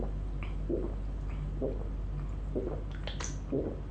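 A person gulping down a glass of cola, with loud swallows about once a second, five in all.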